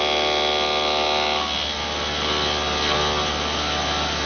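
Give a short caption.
VMC220L CNC vertical machining center milling a metal housing with an end mill under flood coolant: a loud, steady cutting whine made of several pitched tones over a hiss.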